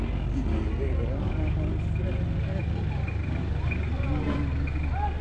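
Busy street ambience: a steady low rumble with the faint chatter of people nearby.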